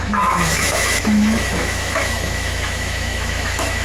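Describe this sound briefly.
Sliced vegetables and tomatoes dropped into hot oil in a stainless steel pot.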